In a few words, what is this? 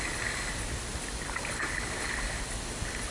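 paddle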